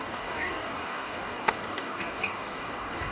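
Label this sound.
ambience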